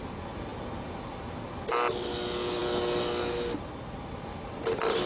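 A loud buzzing, horn-like tone sounds twice. The first starts with a sharp click about two seconds in and holds steady for nearly two seconds before cutting off suddenly. After a click about five seconds in, it starts again.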